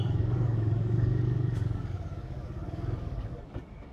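Motorcycle engine running as the bike rolls slowly at low speed, a steady low drone that weakens after about two seconds as the bike slows to pull in.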